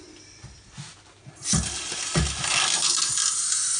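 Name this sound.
kitchen faucet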